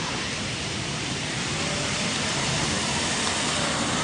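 A car rolling slowly toward the listener on a damp road in light rain: a steady rush of road and engine noise that grows gradually louder.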